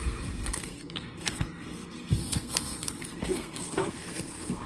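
Sealed foil trading-card pack wrappers crinkling faintly as a stack of them is picked up and handled, with scattered small ticks and a few soft knocks.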